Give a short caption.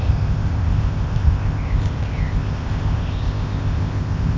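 Steady low outdoor background rumble.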